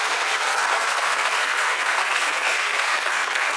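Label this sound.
applause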